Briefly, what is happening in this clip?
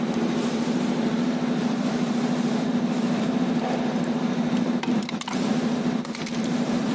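Steady low drone with a hiss over it, dipping briefly a few times.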